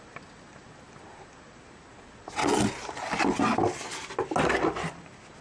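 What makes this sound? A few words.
paper rustling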